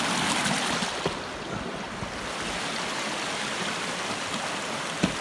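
Shallow rocky stream running over stones: a steady rush of water, hissier for the first second or so and then softer. A short thump about a second in and a louder one near the end.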